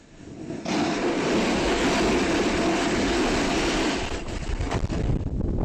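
Skiing fast downhill: wind rumbles on the microphone throughout. About a second in, a loud, steady hiss of skis sliding on snow starts, lasts about three seconds, then breaks into scattered scrapes.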